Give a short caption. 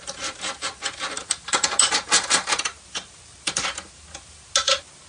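Aluminium extrusion parts and bolts being fitted and tightened with a hex key.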